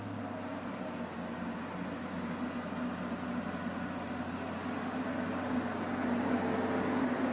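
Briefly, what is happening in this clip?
Northern Class 144 Pacer diesel railcar running along the platform past the listener.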